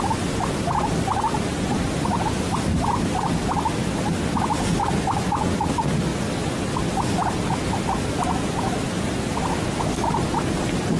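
Guinea pigs making short, soft squeaks in quick runs of several a second, broken by brief pauses.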